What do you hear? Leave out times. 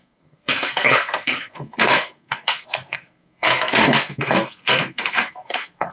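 Hands unwrapping and opening a metal Upper Deck The Cup hockey card tin: irregular bursts of crinkling, tearing packaging with short clicks and knocks from the tin.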